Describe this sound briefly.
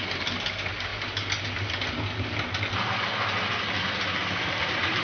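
TT-scale model trains running on a layout: a steady whirring rolling noise from the wheels on the track and the small motors.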